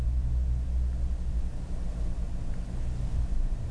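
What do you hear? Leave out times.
Steady, loud low-pitched hum of evenly spaced tones.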